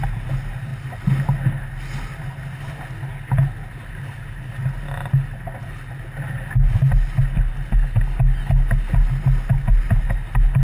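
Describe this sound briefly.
Sailboat under way.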